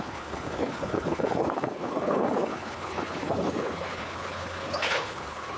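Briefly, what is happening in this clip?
Yale Veracitor 60VX propane forklift engine running and repeatedly revving in swells while the hydraulic mast is raised to full height, settling to a steadier hum between revs.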